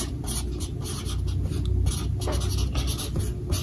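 Felt tip of a Prismacolor marker rubbing across mixed-media paper in many short, faint strokes as letters are written.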